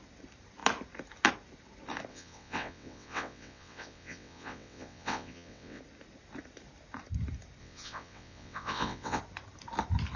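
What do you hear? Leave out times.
Crunchy biting and chewing of a crumbly white piece of berry mochi, with the microphone held right at the lips: sharp crunches and crackles.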